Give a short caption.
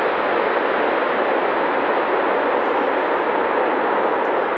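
Two F-16 fighter jets' engines running on the runway.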